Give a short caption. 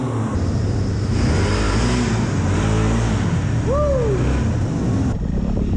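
Dirt bike engine revving up and down several times inside a brick building.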